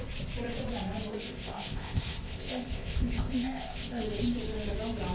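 A whiteboard duster wiping marker off a whiteboard in quick back-and-forth rubbing strokes, several a second.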